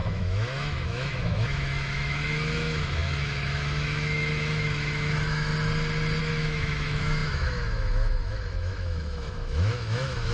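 Ski-Doo Summit 600R E-TEC two-stroke snowmobile engine running under way through snow over a steady hiss. The throttle is held steady for several seconds, then blipped up and down over the last few seconds as the sled is eased along.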